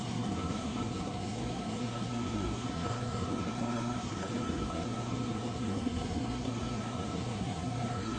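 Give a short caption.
Steady plant-room machinery hum with a few steady tones.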